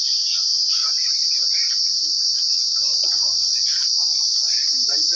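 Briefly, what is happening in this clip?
Loud, steady, high-pitched insect chorus of crickets or cicadas, a continuous shrill drone.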